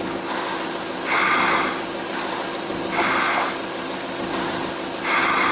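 Sloth bear sucking up termites and insects from the ground with its snout: four loud, breathy sucking draws about two seconds apart. A steady low hum runs underneath.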